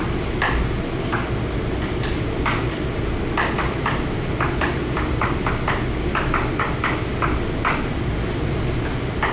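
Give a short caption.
Chalk on a blackboard during writing: irregular short taps and clicks as letters are struck and stroked, over a steady low background hum.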